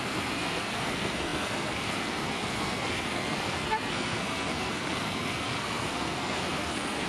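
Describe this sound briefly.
Waterfall.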